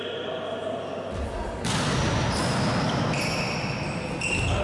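Indoor volleyball play echoing in a large gym hall: the ball being hit and bouncing, with players' shouts, and a sudden louder burst of noise about two seconds in.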